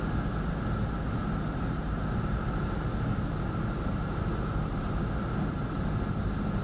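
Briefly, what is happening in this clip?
Single-engine piston airplane's engine and propeller heard from inside the cockpit, a steady drone at reduced approach power (about 1700 rpm, carburettor heat on) with wind noise over the airframe.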